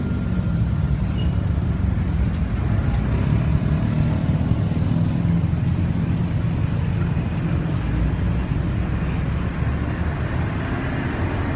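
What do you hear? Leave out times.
Steady low rumble of motor vehicle engines.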